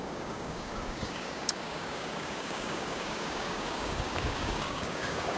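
Steady rush of a shallow, rocky mountain river, with wind buffeting the microphone.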